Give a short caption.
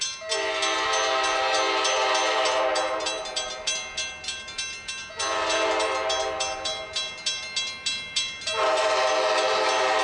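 Amtrak Dash 8 locomotive's multi-chime air horn sounding for a grade crossing: two long blasts.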